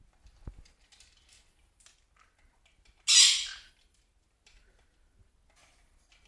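A green-cheeked conure working a clear plastic food-tumbler toy filled with pellets and clay litter: scattered light clicks and rattles, a soft knock just under a second in, and one loud, short rasping burst a little over three seconds in.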